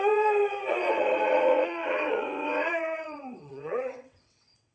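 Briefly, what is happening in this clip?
A husky howling.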